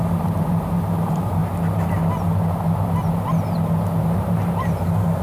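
Steady low hum with a few faint, short rising bird calls in the distance.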